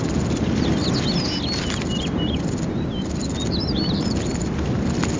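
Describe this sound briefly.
Outdoor ambience of insects stridulating in short, repeated bursts of high-pitched buzzing, with small birds chirping and a low steady rumble underneath.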